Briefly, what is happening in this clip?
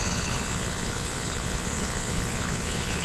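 Outdoor yard ambience: scattered short bird chirps over a steady low hum.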